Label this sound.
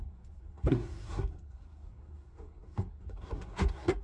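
wind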